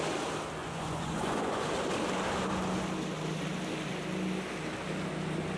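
Small waves breaking gently and washing up on a sandy beach, one wash swelling louder about one and a half seconds in, over a steady low hum.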